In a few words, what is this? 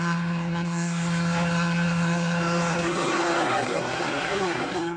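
subwoofer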